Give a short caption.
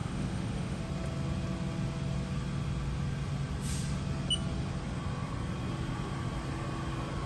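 Haas VF-4 vertical machining center running with its spindle set to 4500 rpm.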